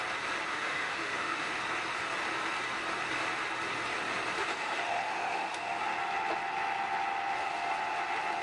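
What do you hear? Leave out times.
Bridgeport milling machine running a 5/8-inch four-flute high-speed steel end mill through a full-width slot in a steel angle plate in one slow pass: a steady cutting and motor sound.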